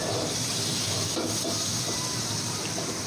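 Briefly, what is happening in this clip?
Pancake sizzling in a frying pan, with a utensil clicking and scraping against the pan several times.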